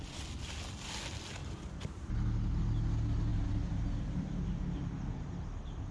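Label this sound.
vehicle engine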